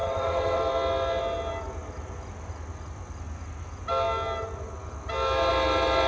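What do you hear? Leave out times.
Commuter train horn sounding the grade-crossing signal, two long blasts, a short one and a long one, each a chord of several notes.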